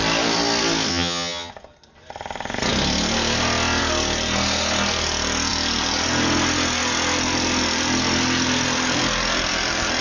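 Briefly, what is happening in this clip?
Pneumatic planishing hammer running, rapidly hammering a welded steel dash panel to smooth the welds and bring its crown back.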